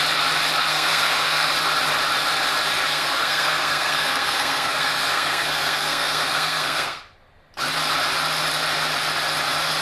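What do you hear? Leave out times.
Small Cuisinart electric food chopper's motor running steadily as it grinds raw cashews, coarse sea salt and garlic toward a mealy crumb.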